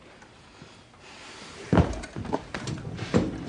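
Soft footsteps and shuffling thumps of a person walking across a room, after more than a second of near silence. A few irregular knocks start about one and a half seconds in.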